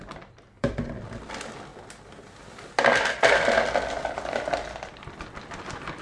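Thick plastic vacuum-storage bags crinkling and rustling as they are handled, loudest in a burst about three seconds in.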